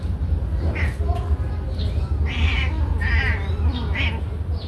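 Ginger kittens mewing: several short, high-pitched mews in quick succession.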